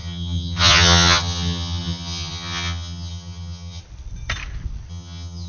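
Cordless drill with a T-post clip chuck running in one short burst about half a second in, spinning a wire clip so that it wraps tight around a steel T-post and the fence wire. A sharp click follows near four and a half seconds in, over a steady low rumble.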